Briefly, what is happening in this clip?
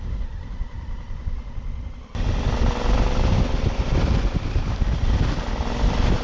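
Honda Africa Twin motorcycle running under way, with wind rushing over the microphone.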